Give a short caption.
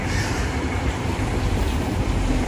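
BNSF freight train's autorack cars rolling past close by: a steady rumble of steel wheels on rail. Scattered sharp clicks come through it, with a faint low hum underneath.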